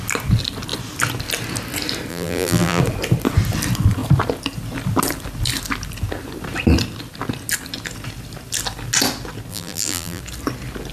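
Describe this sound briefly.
Close-miked eating sounds of two people eating mashed beans, fried plantain and bread by hand: wet chewing, lip smacks and finger-sucking clicks at an irregular pace.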